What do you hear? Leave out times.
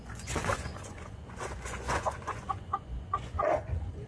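Hen calling in a series of short clucks and squawks.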